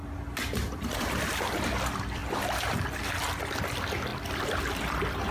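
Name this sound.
wading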